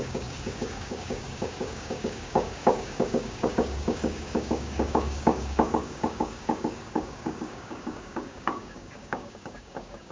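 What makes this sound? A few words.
mallet and chisel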